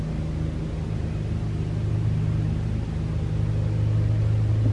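Steady low drone of weed eaters (string trimmers) running.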